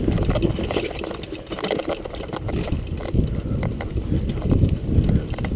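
Mountain bike descending a leaf-covered dirt trail: tyres rolling over dirt and dry leaves, with the bike rattling and knocking over bumps throughout. A low rumble, typical of wind on the microphone at speed, runs underneath.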